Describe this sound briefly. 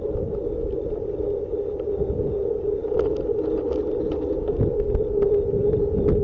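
Wind rumbling on a handlebar-mounted camera's microphone as a bicycle rides alongside passing traffic, with a steady hum throughout and scattered knocks and rattles from the bike going over bumps.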